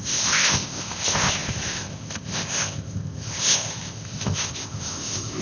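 Wind buffeting the microphone in gusts that swell and fade every second or two.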